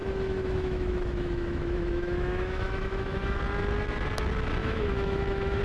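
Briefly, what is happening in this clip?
Onboard sound of a KTM RC390 single-cylinder with a full-system exhaust running at highway speed, with wind rush.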